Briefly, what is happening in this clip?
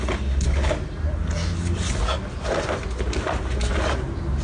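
Karate gi cloth snapping with quick punches and strikes, a dozen or more sharp irregular snaps, with bare feet shifting on a rough concrete floor, over a low, uneven rumble of wind on the microphone.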